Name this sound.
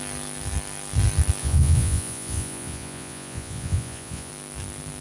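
mains hum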